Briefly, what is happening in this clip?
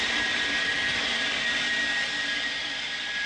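Electric motor of a high-shear mixer disperser starting abruptly and running at high speed with its shaft in a bucket of water: a steady high-pitched whine.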